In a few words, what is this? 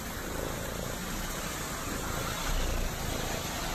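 cat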